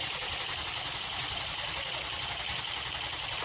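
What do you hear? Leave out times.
Hand towel paper band saw cutting machine running, with a fast, even rhythmic clatter.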